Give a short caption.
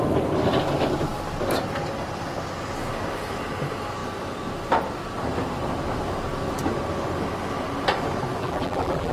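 Tipper lorry's diesel engine running at low speed, heard from inside the cab.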